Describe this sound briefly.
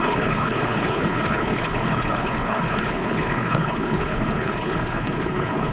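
A radio jamming signal playing from a radio receiver: a steady buzz made of several held tones.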